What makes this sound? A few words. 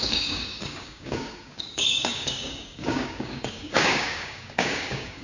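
badminton racket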